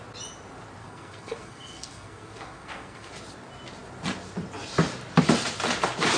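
A few faint, short chirps, likely birds, over a quiet background. About four seconds in comes a burst of scraping and knocking from handwork at the bench.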